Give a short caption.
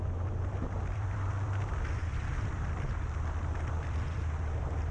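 Yamaha FJR1300 motorcycle underway: its inline-four engine runs steadily under a continuous rush of wind and road noise on a bike-mounted action camera.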